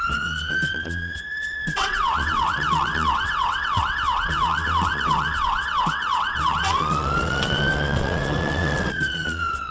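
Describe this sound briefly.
Fire engine siren sounding on an emergency run.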